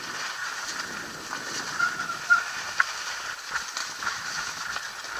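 Mountain bike riding downhill over snow: a steady hiss of tyres on snow, with scattered clicks and knocks from the bike and a short squeak about two seconds in.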